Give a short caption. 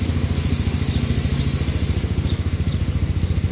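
A motor running steadily with a low hum, with faint scattered ticks over it.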